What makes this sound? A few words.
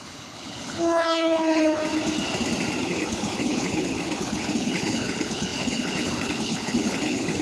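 commuter train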